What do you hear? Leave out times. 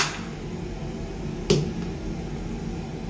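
A few short sharp clicks over a steady low hum.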